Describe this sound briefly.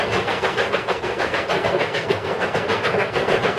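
Steam locomotive 4960, a 2-8-2 Mikado, chuffing steadily at speed in a fast, even rhythm, with the cars' wheels clattering on the rails, heard from just behind the tender.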